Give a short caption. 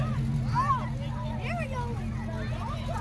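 Crowd of spectators talking, with children's voices calling out over one another, above a steady low hum from a slow-moving vehicle engine.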